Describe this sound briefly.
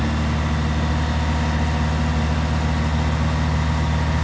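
A large vehicle engine idling steadily.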